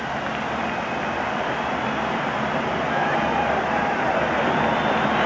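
Large stadium crowd cheering and shouting, a steady wash of noise that swells gradually as the opening kickoff nears.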